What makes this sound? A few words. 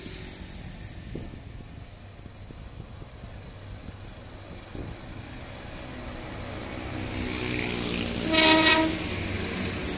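diesel locomotive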